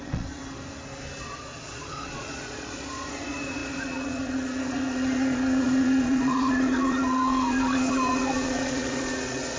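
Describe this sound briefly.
Engine of a 1/4 scale radio-controlled DH82 Tiger Moth biplane model in flight, a steady droning note.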